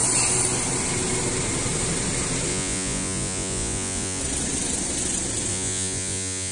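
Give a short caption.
Diesel-electric locomotive hauling a passenger train past at low speed.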